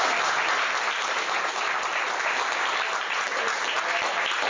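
Audience applauding, many hands clapping steadily, right after a sung vespers chant ends.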